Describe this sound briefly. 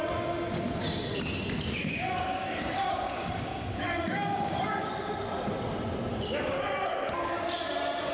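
Basketballs bouncing on a gym's hardwood floor, with players' overlapping chatter echoing in the large hall.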